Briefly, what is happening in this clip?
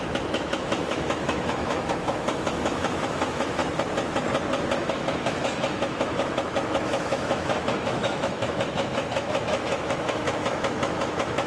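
Case CX370D crawler excavator working: diesel engine and hydraulics under load while digging and slewing.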